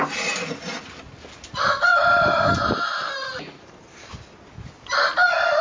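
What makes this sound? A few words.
rooster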